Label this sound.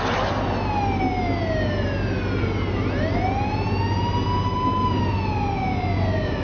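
siren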